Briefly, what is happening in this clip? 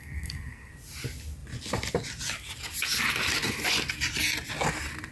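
Plastic packaging and paper rustling and crinkling as items are handled in a cardboard box.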